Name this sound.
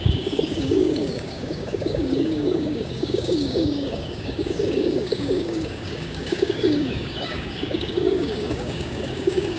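pigeon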